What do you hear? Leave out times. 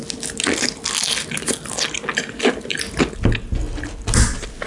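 A person biting and chewing crunchy bread close to the microphone.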